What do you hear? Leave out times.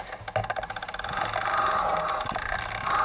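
Trek Stache 9 29+ mountain bike on a rocky trail.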